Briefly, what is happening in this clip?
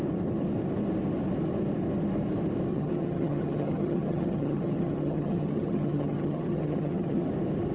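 Steady cabin noise of an airliner in flight, heard from a window seat over the wing: a constant low, even rush of engine and airflow noise with no change in level.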